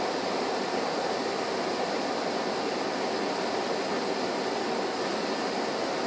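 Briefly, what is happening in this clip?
Steady drone of a Cessna Caravan's single Pratt & Whitney PT6A turboprop engine and propeller, heard inside the cockpit on approach to landing. It holds at a constant level, with no change in pitch or power.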